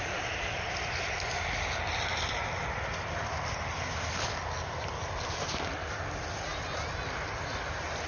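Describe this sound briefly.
Weeds being pulled up by hand: scattered rustles and sharp clicks of plants being torn and handled, over a steady outdoor hum.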